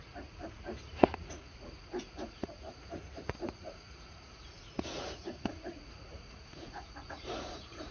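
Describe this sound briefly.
Sows and newborn American Guinea Hog piglets making short, soft grunts and squeaks while the piglets nurse, scattered irregularly, over a faint steady insect hum.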